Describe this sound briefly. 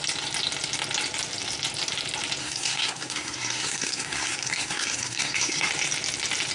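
Food frying and sizzling faintly in a pan on a gas stove, with a few sharp clicks and taps as corn tortillas are turned by hand on a comal and the pan is stirred with a spatula.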